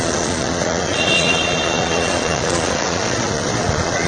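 Steady outdoor traffic noise, with a brief high-pitched tone lasting about a second, starting about a second in.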